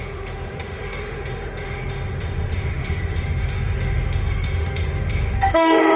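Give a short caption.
Commuter train approaching with a steady rumble.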